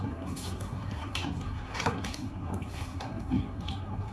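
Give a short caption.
People eating by hand, with chewing, biting and wet mouth smacks as they eat fried chicken and rice; irregular short clicks and smacks.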